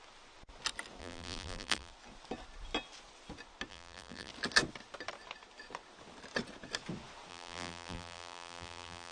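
Irregular knocks, clicks and clatter of siding boards and hand tools being handled, with a few sharper knocks and no steady rhythm.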